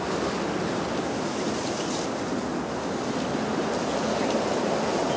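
Water rushing steadily, a continuous even wash of sound with no breaks.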